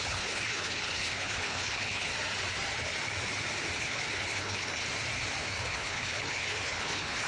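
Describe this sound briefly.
Water spilling over the crest of a small concrete stream check dam and falling in a thin sheet, a steady rushing noise heard close up.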